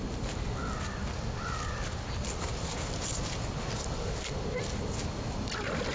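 Outdoor background with a steady low rumble, and a bird calling faintly twice, short calls about a half and one and a half seconds in. A brief burst of noise comes near the end.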